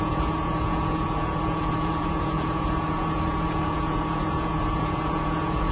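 A steady electrical hum with a faint hiss beneath it.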